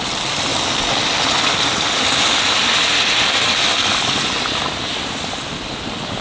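Hot water poured from a metal pot into a kadai of chicken curry, splashing into the thick gravy. The pour grows louder through the middle and tapers off about five seconds in.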